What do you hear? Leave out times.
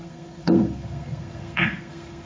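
A shot on a pool table, heard as a run of six sharp knocks and clacks as the cue strikes the cue ball, balls collide, and balls hit the cushions and drop into a pocket.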